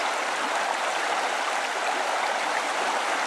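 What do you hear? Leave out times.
Running water rushing steadily, as from a stream or the spring's inflow.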